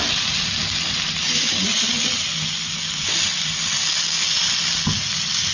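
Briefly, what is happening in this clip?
Skewered goat testicles sizzling steadily on a hot oiled griddle plate.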